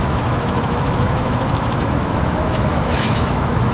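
A crabgrass clump pulled up by hand out of shovel-loosened soil, with a brief rustle of roots and soil tearing free about three seconds in, over a steady low outdoor rumble.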